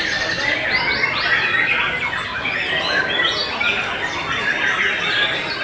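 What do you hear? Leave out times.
Several caged white-rumped shamas (murai batu) singing at once: a dense, overlapping chorus of quick whistles, chirps and trills.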